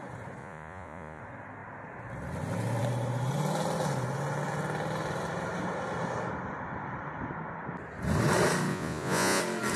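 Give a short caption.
2015 Ford Mustang GT's 5.0 V8 through an Armytrix valved catback exhaust.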